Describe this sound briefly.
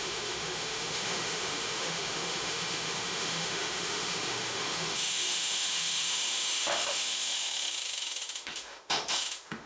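Wahoo KICKR ROLLR smart roller trainer running in ERG mode under a pedalling rider.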